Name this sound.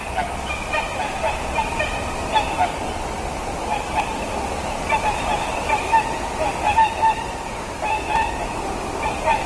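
swan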